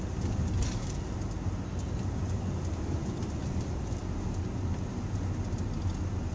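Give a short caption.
Car's engine and road noise heard from inside the cabin while driving in city traffic, a steady low rumble.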